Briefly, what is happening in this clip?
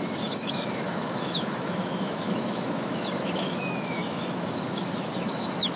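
Small songbirds chirping and calling, many short high notes and little whistles, over a steady outdoor background hiss.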